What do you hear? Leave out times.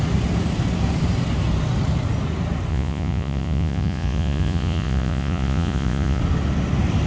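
Road traffic at an intersection: motorcycle and car engines running.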